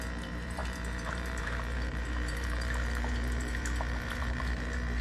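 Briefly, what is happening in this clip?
Nespresso Vertuo Plus running its first-use rinse cycle: the machine's pump hums steadily while a thin stream of water splashes into a ceramic mug.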